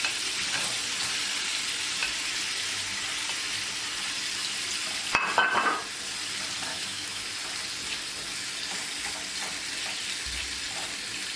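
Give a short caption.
Butter melting and sizzling in a hot frying pan.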